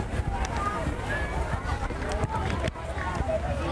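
Indistinct talk from several people close by, in short, overlapping bits, over a steady low rumble.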